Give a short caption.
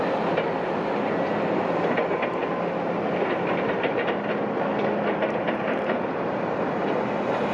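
Steady heavy-machinery noise.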